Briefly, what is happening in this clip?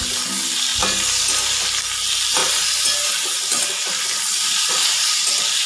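Cubed potatoes sizzling steadily in hot oil in a metal kadai, with the scrapes and clicks of a flat metal spatula stirring them.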